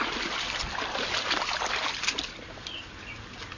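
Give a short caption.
Shallow creek water splashing and sloshing: irregular splashes over a steady rush of water.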